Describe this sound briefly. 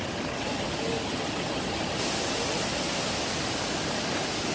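Waterfall rushing steadily.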